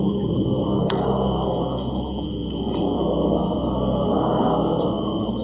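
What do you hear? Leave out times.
Steady low drone of a C-130's turboprop engines passing overhead, under a continuous high, even insect trill.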